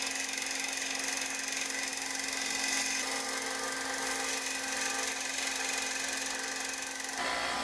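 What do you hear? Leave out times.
1x30 belt sander running steadily while a quarter-inch high-speed steel lathe tool bit is ground against the belt, over a constant motor hum, with a shop vacuum running alongside.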